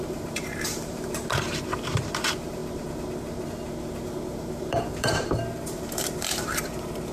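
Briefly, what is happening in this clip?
Eggshells cracking.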